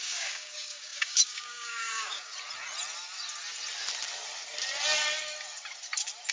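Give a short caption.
Metal clinks, clicks and squeaky scrapes of hand tools and aluminium engine-case parts being handled during scooter engine reassembly.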